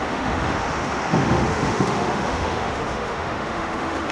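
Steady noise of road traffic, an even rushing hum.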